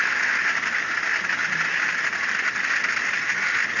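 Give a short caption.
Massed piccolos and drums of Basel Fasnacht cliques playing in the distance, the shrill fife tone and drum rattle growing steadily louder as they approach.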